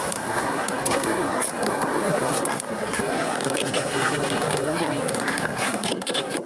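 Steady rushing background noise with a faint low hum, with scattered light clicks and scrapes from hands working a SeaSucker suction-cup bike rack's mount. Brief dropout about six seconds in.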